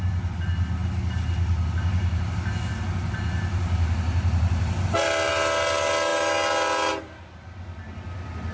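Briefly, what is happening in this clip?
The Nathan K5HL five-chime air horn of a CN SD70M-2 diesel locomotive sounds in separate blasts as the train approaches.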